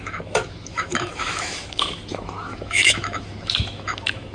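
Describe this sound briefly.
Dog eating from a steel pot: irregular chewing and biting with many short, sharp clicks as it takes pieces of chicken and rice noodles.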